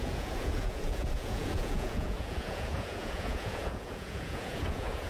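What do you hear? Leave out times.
Hurricane Delta's winds gusting, rumbling on the microphone.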